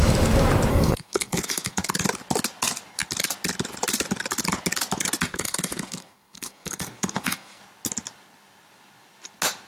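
Typing on an Apple laptop keyboard: after a second or so of room noise, a fast run of key clicks for about five seconds, then a few single taps about two seconds later, and then it stops.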